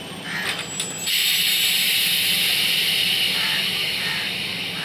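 Compressed air venting from the MEMU train's air brakes: a sudden loud hiss about a second in that fades slowly, over a steady low rumble from the slowly moving coaches.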